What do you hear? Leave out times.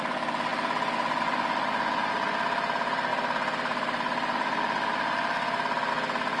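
Washing-machine drive motor running steadily on a test bench, its pulley spinning, with an even hum and a steady mid-pitched whine.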